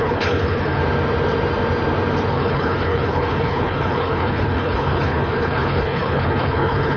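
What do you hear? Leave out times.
NYSW diesel-electric locomotive 3634 moving slowly as a light engine, its diesel engine running with a steady low rumble and a held whine.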